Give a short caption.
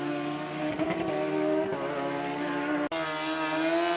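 Drag-racing engines at full throttle: a motorcycle launches and accelerates hard, its pitch climbing and dropping back at each upshift. Further runs follow.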